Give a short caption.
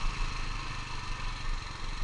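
Motor scooter's small engine running steadily while riding along, with a continuous low rumble.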